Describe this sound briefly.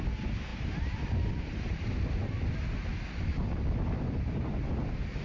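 Water rushing from a dam's open spillway gates: a loud, dense, steady roar, with wind and spray buffeting the microphone.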